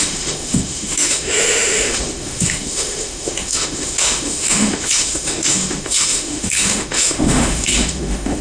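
Close-miked chewing and wet lip-smacking of a person eating rice and curry by hand, with sharp mouth clicks coming about once or twice a second.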